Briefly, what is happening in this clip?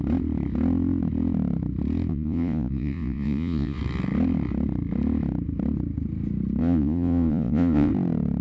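Single-cylinder off-road engine running hard, its pitch rising and falling again and again as the throttle is worked over rough ground. Sharp knocks and scrapes come throughout, from brush and the rough trail against the machine.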